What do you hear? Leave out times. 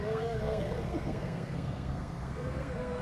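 Raised voices of several people, high-pitched and strained, over a steady low rumble of street noise.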